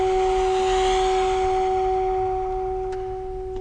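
Saxophones holding two very soft, pure-sounding long notes, one high and one lower, fading slowly. A breathy air noise sits over them in the first couple of seconds, and two faint clicks come near the end.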